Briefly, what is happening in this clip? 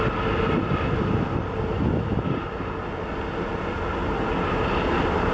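Steady diesel engine drone from the tug and container ship passing close by.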